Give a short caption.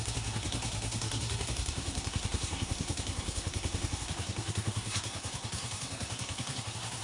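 2005 Honda Foreman 500 ES ATV's single-cylinder engine idling steadily with an even, pulsing beat.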